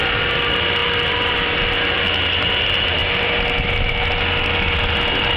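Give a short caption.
Burgmaster turret drill press running: a steady machine drone with a constant whine.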